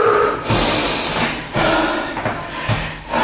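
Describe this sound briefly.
A man breathing hard after a high-intensity exercise interval, with loud, breathy gasps and exhales as he recovers. Soft footfalls come from his steps in place.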